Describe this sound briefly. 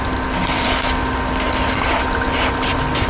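Black marker pen drawing on paper: a run of short scratchy strokes as stripes are filled in.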